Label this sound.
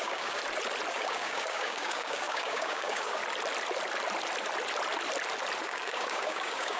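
aquarium water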